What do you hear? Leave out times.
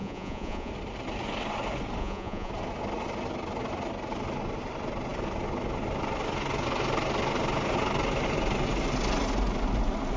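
Automatic car wash heard from inside the car's cabin: rotating brushes and water spray working over the body and windows, a steady mechanical rumble.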